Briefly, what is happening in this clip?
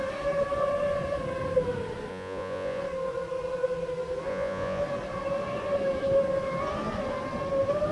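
5-inch quadcopter FPV drone's brushless motors and propellers whining in flight, the pitch wavering up and down with the throttle.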